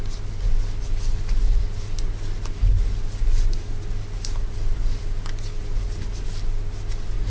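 Hand knitting on wooden needles: soft rustling of yarn and scattered light ticks of the needles as stitches are worked, over a steady low rumble and a faint steady hum.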